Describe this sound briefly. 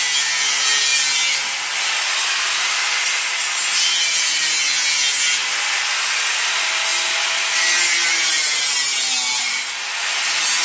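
Angle grinder cutting through a school bus's steel side panel: a continuous loud grinding hiss, the motor's whine sagging and rising as the disc bites.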